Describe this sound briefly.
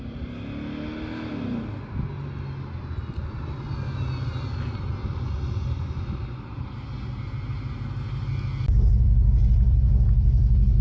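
LS-swapped 1973 Buick Electra's V8 accelerating at a distance.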